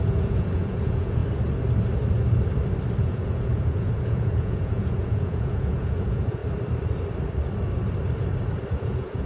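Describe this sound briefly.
Covered hopper cars of a freight train rolling past over a grade crossing.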